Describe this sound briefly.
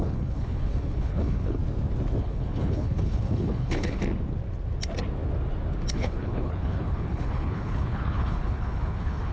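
Wind buffeting a GoPro HERO9 Black's microphone while riding a bicycle through city streets, a steady rumble mixed with road and traffic noise.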